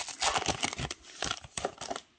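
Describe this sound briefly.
Plastic wrapper of a Topps Heritage baseball card pack crinkling and tearing as it is pulled open by hand.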